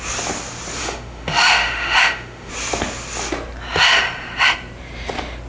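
A woman breathing hard through sharp, breathy exhales, coming in pairs twice, as she exerts herself in a high-intensity step-up exercise.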